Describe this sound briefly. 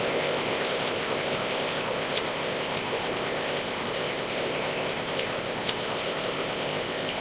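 Steady rain falling on leaves and a tiled roof, with no other sound.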